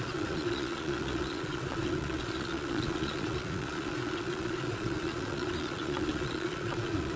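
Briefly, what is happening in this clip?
Voron V2.4 3D printer printing at high speed: a steady whir of its toolhead cooling fans and blower, with the stepper motors' whine as the toolhead moves rapidly back and forth.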